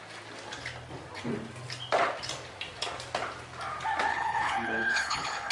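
A rooster crows once in the background, starting about three and a half seconds in and lasting under two seconds. Short clinks and knocks of plates and dishes being handled at a meal table are heard around it, with a sharper knock about one and a half seconds in.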